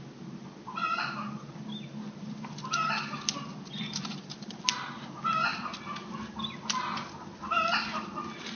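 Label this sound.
animal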